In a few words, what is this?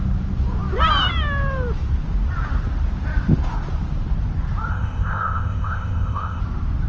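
cat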